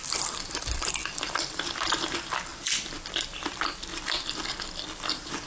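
Close-miked chewing of a mouthful of Yorkshire pudding: soft wet mouth clicks and smacks, with a sharper click at the start and another about two and a half seconds in.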